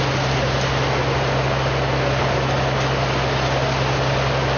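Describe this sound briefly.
Fire truck's engine running steadily at the scene: a constant low hum under an even hiss.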